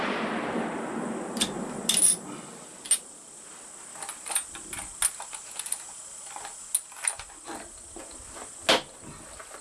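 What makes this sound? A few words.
rifle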